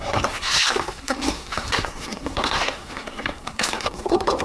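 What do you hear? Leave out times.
Irregular knocks, thunks and rattles as a Ridgid wet/dry shop vacuum and its plastic hose are handled and set up. The motor is not yet running.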